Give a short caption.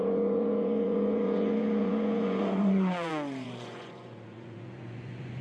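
A propeller airplane's engine making low, fast passes. Each pass is a steady drone that drops sharply in pitch as the plane goes by.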